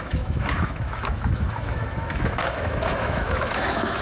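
Skateboard wheels rolling on concrete with a low rumble, broken by several sharp clacks of boards striking the concrete, the loudest about two and a half seconds in.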